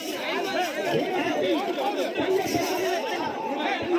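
Crowd chatter: many men talking loudly over one another at once, with no pause.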